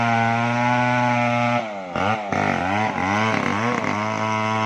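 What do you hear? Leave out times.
Large assembled Stihl 070-type two-stroke chainsaw running hard as it cuts into the base of a tree trunk.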